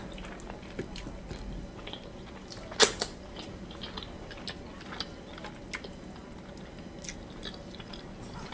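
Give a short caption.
Close-miked eating of neck bones: chewing and biting meat off the bone, with soft wet mouth sounds.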